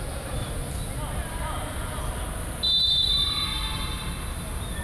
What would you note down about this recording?
bus station, In the station hall